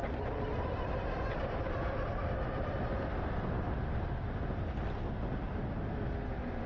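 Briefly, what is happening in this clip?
Dual-motor electric bike ridden along the road at speed: a steady rush of wind and road noise, with a faint motor whine that shifts in pitch.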